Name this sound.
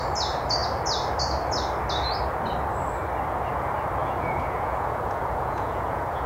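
bird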